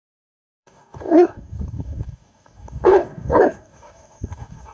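Dog barking three times: one bark, then two quick barks close together about a second and a half later.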